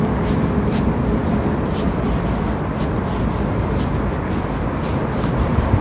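Electric commuter train running across the elevated steel bridge overhead: a steady low rumble, with faint scratchy clicks scattered through it.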